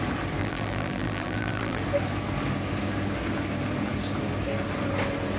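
Chicken pieces deep-frying in hot oil in a pan: a steady sizzle and bubbling.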